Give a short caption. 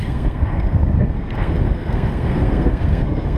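Wind rumbling on an action camera's microphone during a fast mountain-bike descent on a gravel trail, with short clatters from the bike and tyres going over rough ground.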